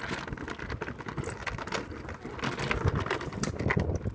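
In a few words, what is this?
ride-on wheels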